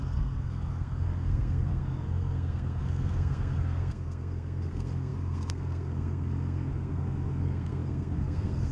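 Outboard motor of a Yamaha 190 FSH center-console boat idling with a steady low hum, dropping slightly in level about halfway through, with a single sharp click near the middle.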